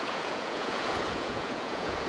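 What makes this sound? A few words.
ocean waves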